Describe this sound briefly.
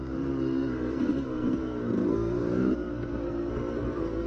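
Yamaha YZ250 two-stroke dirt bike engine running under load on a trail ride, its pitch rising and falling as the throttle is worked.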